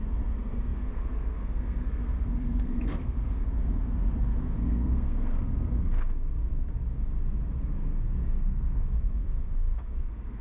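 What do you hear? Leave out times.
Car driving: a steady low rumble of engine and road noise.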